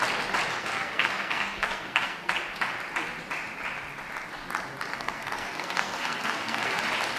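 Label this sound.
applause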